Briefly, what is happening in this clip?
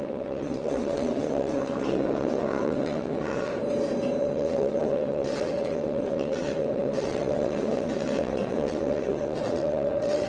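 Alstom Citadis 302 low-floor tram running along its line.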